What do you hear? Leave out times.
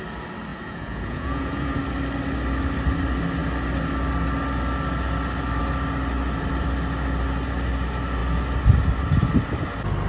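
Yanmar YT5113A tractor's diesel engine running steadily under load while driving a Niplo Grand Rotary SKL2600 rotary tiller through the soil.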